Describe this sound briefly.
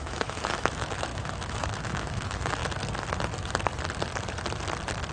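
Steady rain falling.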